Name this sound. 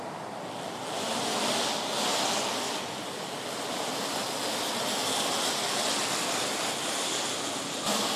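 noise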